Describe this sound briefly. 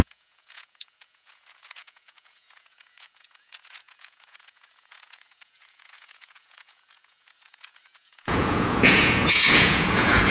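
A short laugh.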